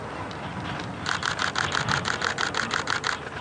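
Camera shutter firing in rapid continuous bursts, about seven clicks a second: one burst stops just after the start and another runs for about two seconds from a second in.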